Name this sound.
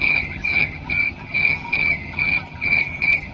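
warning beeper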